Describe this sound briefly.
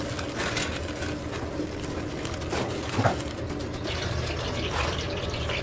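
Crisp fried food and nuts being handled in stainless steel trays: crunchy rustling.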